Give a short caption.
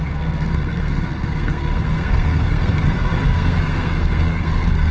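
Honda Dax 70cc's single-cylinder four-stroke engine running on the road.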